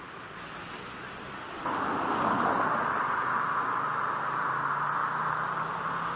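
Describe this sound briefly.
Outdoor street ambience of steady road traffic.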